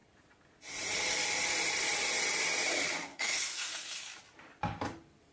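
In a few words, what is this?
mini drill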